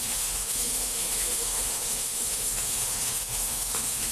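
Brown rice sizzling as it fries in a hot metal wok: a steady, even hiss.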